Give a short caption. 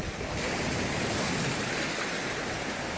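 Sea waves washing against shore rocks, with wind rumbling on the microphone.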